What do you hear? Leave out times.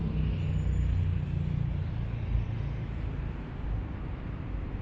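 Road traffic.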